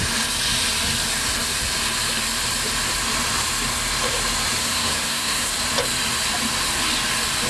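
Steady hiss of steam from a standing NGG16 Garratt steam locomotive, with wind buffeting the microphone and a single sharp click about five and a half seconds in.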